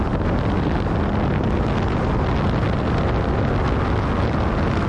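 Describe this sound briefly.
Infiniti G37S's 3.7-litre V6 running on the move under heavy wind and road rumble buffeting the camera's microphone, a steady loud din.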